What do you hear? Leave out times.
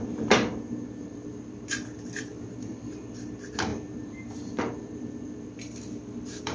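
Kitchen utensil noise.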